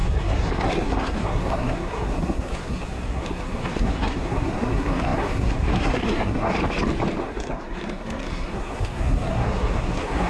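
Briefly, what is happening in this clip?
Radon Deft e-mountain bike riding down a dirt trail covered in dry leaves: continuous tyre noise on dirt and leaf litter, with the bike rattling and knocking over bumps many times, and wind on the microphone.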